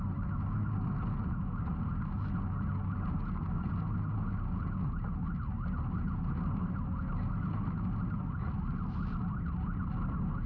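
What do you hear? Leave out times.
Can-Am Maverick X3's turbocharged three-cylinder engine running steadily under race load, with a few brief sharp knocks.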